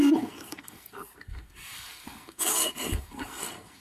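An infant making a short pitched coo, the loudest sound, in the first half second. After it come faint breathy noises and a couple of soft low thumps.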